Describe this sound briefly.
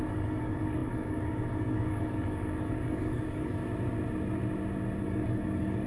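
Touring motorcycle's engine running at a steady cruise, with wind and road rumble at the rider's position.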